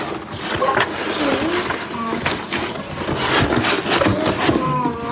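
Cardboard box being handled and its flaps opened, giving scattered taps, knocks and scrapes, with faint voices in the background.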